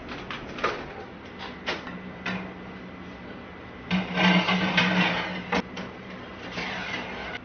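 Metal baking tray clattering and scraping as it is slid along the rack rails into an oven, loudest midway, followed by the oven door being swung shut.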